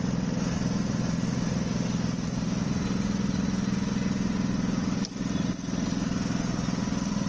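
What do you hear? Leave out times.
Motor-driven sugarcane juice crusher with wooden rollers running, a steady, even engine hum with no change in speed.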